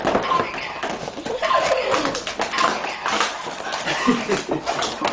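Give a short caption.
A cardboard box being handled and opened: irregular rustling, scraping and tapping of cardboard.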